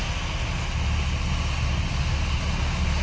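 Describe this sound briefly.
Steady low rumble of a boat under way, with water and wind noise.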